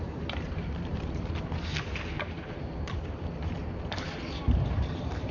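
Inline skate wheels rolling and scraping on an outdoor rink, with several sharp clacks of hockey sticks and puck, and a heavy low thud about four and a half seconds in.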